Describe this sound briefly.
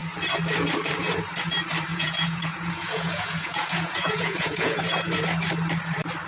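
A spatula stirring and scraping chickpeas in masala in a metal kadhai, with repeated clinks and knocks against the pan over a steady low hum.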